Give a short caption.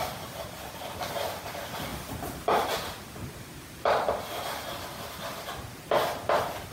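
Chalk writing on a blackboard: faint scratching broken by sharp taps as strokes start.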